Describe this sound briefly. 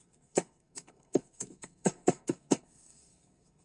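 A cleaver chopping red onion on a wooden cutting board.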